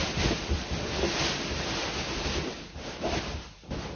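Inflated latex balloons rubbing and rustling against each other and against hands as they are gathered up and handled, an uneven scraping noise that eases off briefly near the end.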